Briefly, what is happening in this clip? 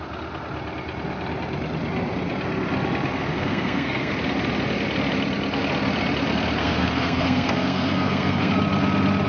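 Diesel tractor engines running steadily while a tractor-driven brick-making machine works clay.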